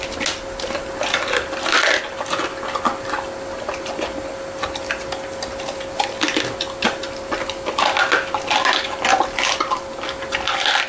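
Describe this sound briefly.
Chocolate Labrador retriever crunching and chewing a raw duck neck, its bones cracking in irregular bursts of clicks.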